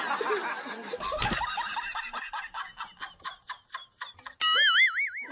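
Snickering laughter, a quick run of short breathy 'ha's that slows down, followed near the end by a loud, high wavering tone with heavy vibrato lasting under a second.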